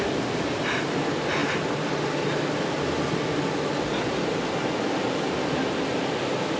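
The Beas River, a fast mountain river, rushing steadily over boulders in an even wash of water noise. A brief laugh comes near the end.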